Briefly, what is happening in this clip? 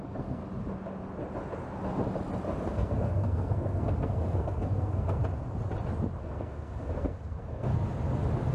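Hiroden streetcars running past on street-level tram track: a steady hum of the cars' motors and their wheels on the rails, mixed with road traffic.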